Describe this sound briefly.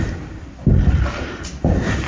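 Slow footsteps on a bare floor in an empty, unfinished room.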